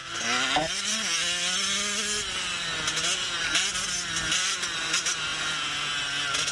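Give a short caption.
Husqvarna TC 85 two-stroke motocross engine running hard on the track, its pitch rising and falling as the throttle is worked, wavering quickly in places.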